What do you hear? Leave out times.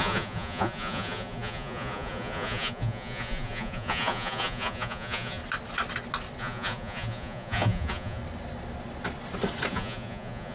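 Trading cards, plastic card holders and a cardboard hobby box being handled on a table: scattered clicks and taps.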